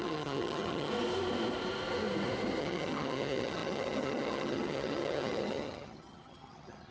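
JR West rapid electric train pulling into the platform, its wheels rolling and a steady whine of several tones above them. The whine and most of the noise cut out about six seconds in, leaving quieter rolling as the train creeps toward its stop.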